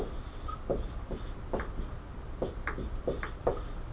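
Dry-erase marker writing on a whiteboard: a quick run of short strokes, roughly three a second, as words are written out.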